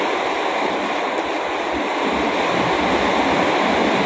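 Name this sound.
rushing noise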